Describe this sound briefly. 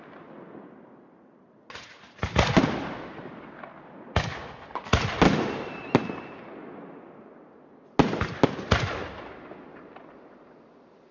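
Aerial firework shells bursting.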